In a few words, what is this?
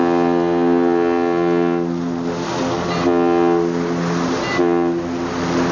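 ship horn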